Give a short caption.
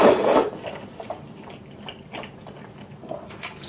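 Slurping udon noodles.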